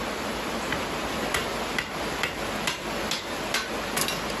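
Hammer blows on a log of firewood set in a cast-iron kindling splitter, about two sharp strikes a second starting about a second in, driving the wood down onto the blade to split it. Steady hiss of heavy rain underneath.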